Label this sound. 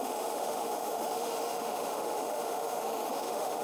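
power hammer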